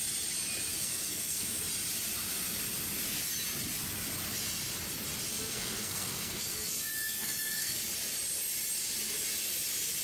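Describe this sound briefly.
Iron ore hopper cars of a long freight train rolling past: a steady rumble and clatter of steel wheels on rail, with a few brief high wheel squeals along the way.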